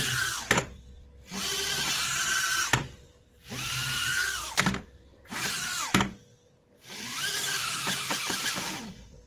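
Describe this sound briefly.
F36 mini quadcopter's tiny motors and propellers whirring in repeated short bursts, the pitch rising and falling with the throttle, and sharp knocks as the drone touches down or bumps the table between bursts.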